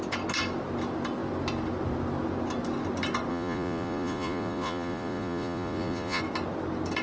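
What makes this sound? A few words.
spoke wrench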